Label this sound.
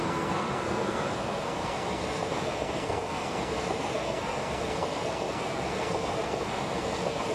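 train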